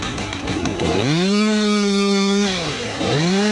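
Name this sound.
chainsaw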